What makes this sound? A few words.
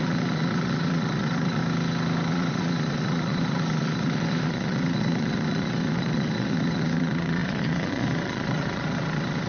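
airbrush compressor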